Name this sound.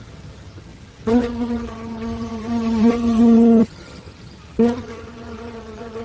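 fly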